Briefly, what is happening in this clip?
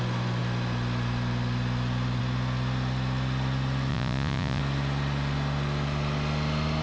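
Triumph Trident 660's inline three-cylinder engine running under way at low to moderate revs.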